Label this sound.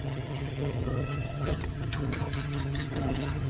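cat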